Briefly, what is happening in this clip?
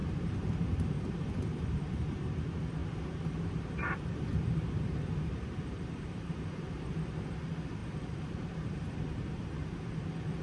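Steady flight-deck noise of an Airbus A320 taxiing.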